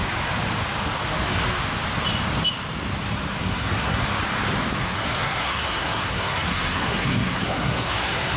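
Wind buffeting the microphone over the steady rumble of a slow-moving narrow-gauge passenger train and passing road traffic.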